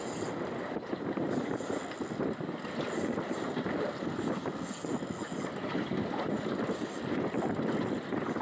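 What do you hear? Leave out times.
Wind buffeting the microphone aboard a small boat at sea: a steady, rumbling rush of noise.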